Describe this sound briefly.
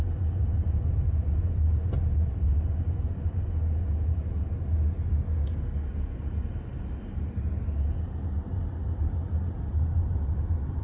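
A car driving along a road.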